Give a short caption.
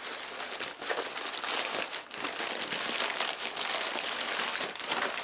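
Crumpled paper and plastic packing wrap being handled and pulled apart by hand as an orchid is unwrapped.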